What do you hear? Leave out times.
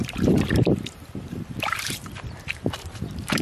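Hands digging and scooping in a water-filled mud hole: irregular wet squelches, sloshes and small splashes of mud and water.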